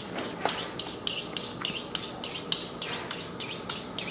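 A knife blade being honed on a sharpening steel: a quick, even run of short metal-on-metal scraping strokes, about four a second.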